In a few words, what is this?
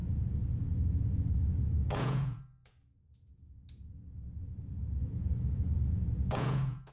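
pistol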